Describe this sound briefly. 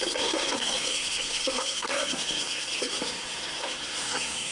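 Steady high trilling of an insect chorus.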